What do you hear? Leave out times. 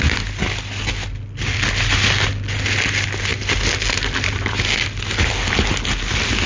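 Plastic bubble wrap crinkling and crackling as it is handled and pulled open by hand.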